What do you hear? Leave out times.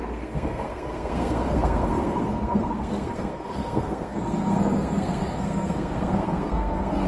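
Translohr rubber-tyred tram standing at a stop: a steady hum and rumble from its onboard equipment.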